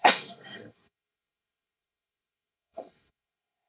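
A person sneezing once, a sharp loud burst about a quarter second in that dies away within a second, heard over a video call. A brief faint sound follows near the end.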